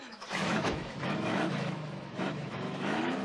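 1968 Chevrolet Chevelle's engine revving hard as the car accelerates away, its pitch rising and falling.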